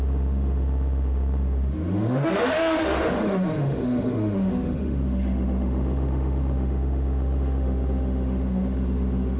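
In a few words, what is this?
car exhaust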